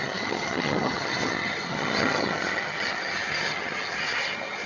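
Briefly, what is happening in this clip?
Electric scale model helicopter (Eurocopter EC-135, about 1.6 m rotor) in flight.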